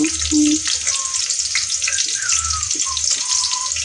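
Chopped onions frying in hot oil in a pan: a steady sizzle with a few small pops.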